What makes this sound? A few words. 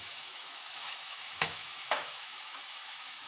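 cooking pot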